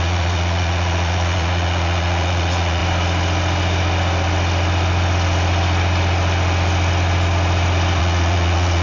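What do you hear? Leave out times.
John Deere 4320 tractor's turbocharged six-cylinder diesel running steadily under load while driving a power harrow through the soil.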